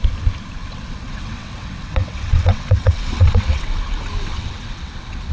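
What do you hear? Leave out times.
Seawater sloshing and lapping right at the microphone, with the camera held at the surface of a rocky cove.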